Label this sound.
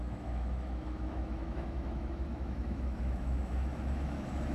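truck engine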